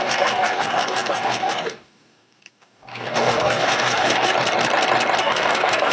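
Sewing machine fitted with a walking foot, stitching through layers of a quilt in a fast, even run of needle strokes. It stops about two seconds in, pauses for about a second, then starts up again and keeps stitching at the same pace.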